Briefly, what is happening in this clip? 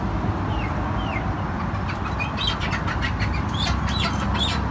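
Chickens clucking and squawking.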